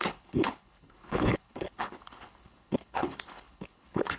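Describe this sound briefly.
Hands squishing and pressing fluffy white slime: a series of sharp pops and crackles.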